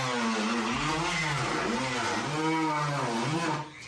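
Electric power tool running, its motor pitch dipping and recovering again and again as it bogs under load and frees up, then stopping shortly before the end.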